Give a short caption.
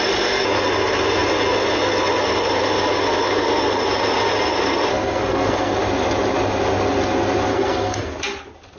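Sieg C3 mini lathe running, turning a steel tool post stud with a carbide insert tool, a steady machine hum with the scrape of the cut.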